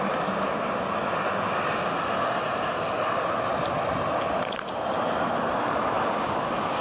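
Steady running noise of a tram, with one sharp click a little past four and a half seconds in.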